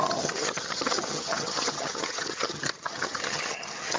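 Paper packaging rustling and crinkling as a padded mailer is handled and slid against a cardboard shipping box, with many small sharp crackles close together.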